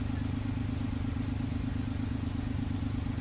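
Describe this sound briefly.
Vintage tractor engine running steadily at constant speed close by, a loud even clatter that holds the same pitch throughout.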